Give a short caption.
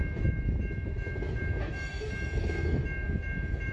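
Coal hopper wagons of a freight train rolling past, a steady low rumble of wheels on rail with a steady high-pitched squeal over it and a few brief clatters.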